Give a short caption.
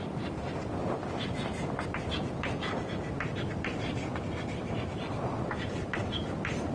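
Chalk writing on a chalkboard.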